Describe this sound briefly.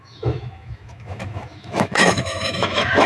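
Handling noise of a camera being fitted into position: clicks, knocks and rubbing in two bursts.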